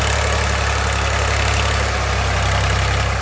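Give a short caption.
Blue Ford farm tractor's engine running steadily as the tractor drives across the yard.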